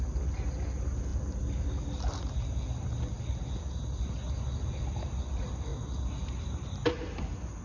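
Crickets chirping steadily at night over a low rumble, with one sharp click about seven seconds in.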